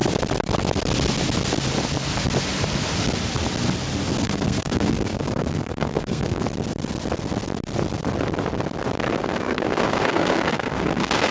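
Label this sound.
motorboat wake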